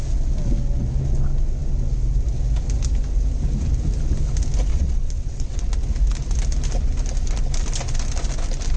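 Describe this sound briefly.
Car driving in the rain.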